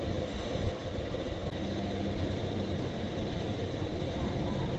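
Steady low rumbling background noise, with a faint hum joining in about two seconds in.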